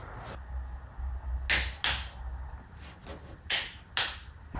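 Click-type torque wrench set to 15 Nm clicking as it reaches its set torque on newly fitted diesel glow plugs. There are four sharp clicks in two pairs, about two seconds apart.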